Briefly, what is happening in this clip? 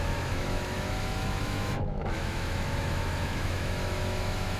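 Supercharged 6.2-litre Hemi V8 of a Hennessey HPE850 Dodge Challenger Hellcat pulling at full throttle through a rolling acceleration run to about 134 mph.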